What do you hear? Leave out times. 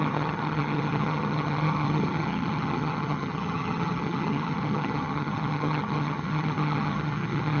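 Nissan Xterra SUV engine revving as the truck crawls up a rutted dirt trail, its note rising and falling.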